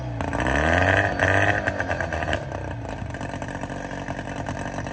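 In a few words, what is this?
outboard motor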